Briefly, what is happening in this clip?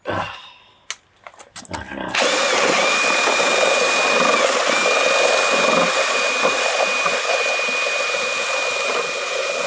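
Electric drill with a paddle mixer attachment stirring a wet cement mix in a plastic tub.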